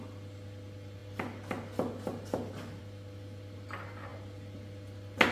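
A few scattered light knocks and clicks of kitchen utensils during food preparation, the loudest near the end, over a steady low hum.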